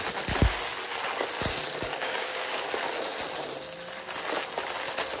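Vacuum cleaner running with a steady motor whine and rushing air, while bits of dry debris click and knock through it as they are sucked up. A quick cluster of sharp knocks comes near the end.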